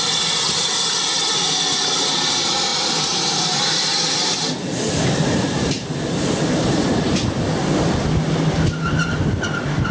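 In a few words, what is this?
steam locomotive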